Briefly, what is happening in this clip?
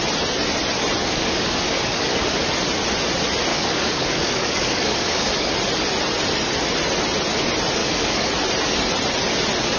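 Waterfall in spate, water rushing steadily over rock, heard as an even, unbroken noise.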